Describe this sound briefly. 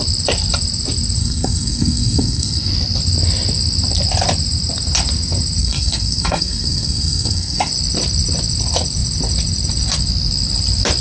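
A dog chewing a pig snout: irregular faint crunching clicks.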